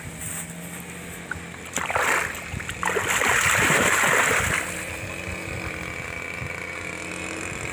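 A hooked patin (pangasius catfish) thrashing and splashing at the water's surface beside the bank, in a short burst about two seconds in and a longer, louder spell around three and a half to four and a half seconds in.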